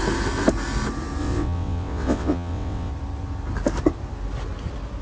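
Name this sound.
flap actuator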